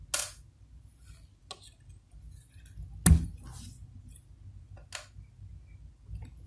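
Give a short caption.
Metal pliers working over the freshly routed circuit board and its wooden spoilboard.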